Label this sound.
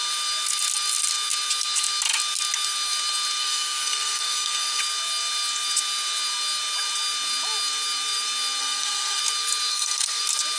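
metal lathe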